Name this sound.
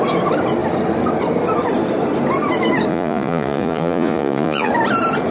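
animal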